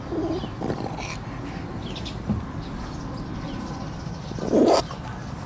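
A domestic cat chewing and gnawing at a raw dry-aged steak bone, with faint scattered mouth sounds, and one short loud sound about five seconds in.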